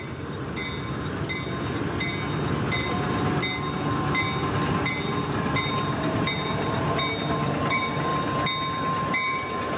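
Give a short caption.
Small diesel switcher locomotives moving slowly toward the listener.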